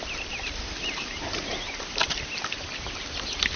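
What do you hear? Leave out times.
Pig rooting in pasture sod with its snout, giving irregular short snuffles and crunches of dry grass and earth over a steady hiss.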